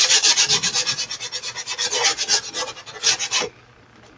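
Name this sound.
sandpaper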